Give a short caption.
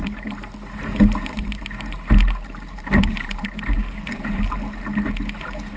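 Hull of a small Sabot sailing dinghy slapping into choppy waves under sail, with water rushing and splashing along the sides.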